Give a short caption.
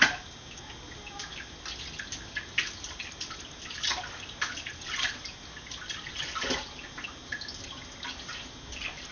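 Water splashing and dripping in a stainless steel kitchen sink as a small wet pet is washed by hand, in irregular short splashes.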